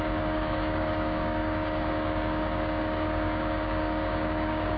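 Steady electrical hum with hiss, the noise floor of a webcam's built-in microphone; a few fixed tones sit over an even hiss, with no other sound.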